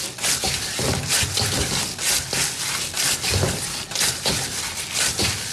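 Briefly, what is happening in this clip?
Gloved hands kneading soft, oiled roti dough in a stainless steel bowl.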